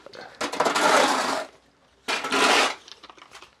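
A metal hoe blade scraping across the wet dirt floor of a corral, twice: the first scrape is about a second long and the second is shorter.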